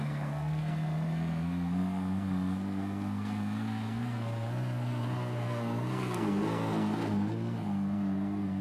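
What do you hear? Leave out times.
Off-road 4x4's engine labouring at sustained revs on a steep uphill climb.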